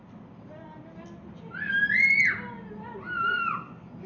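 A young child squealing twice in a high-pitched voice, about two seconds in and again near the end, the first call louder and longer.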